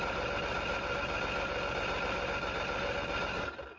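Electric starter cranking an inline-six outboard motor for a compression test on cylinder number three, with rapid even pulses and a steady whine. It cuts off suddenly about three and a half seconds in.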